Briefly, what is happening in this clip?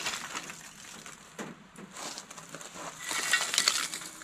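Lumps of charcoal rattling and clinking as they are scooped from a sack with a small metal shovel and tipped onto a charcoal fire, in three or four bouts of clatter.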